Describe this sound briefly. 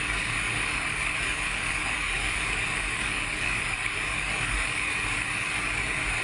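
Motorcycle cruising at a steady speed: a constant rush of wind and road noise mixed with a low engine drone, without gear changes or pauses.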